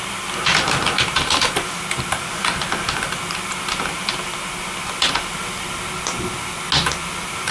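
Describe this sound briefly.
Computer keyboard typing, faint.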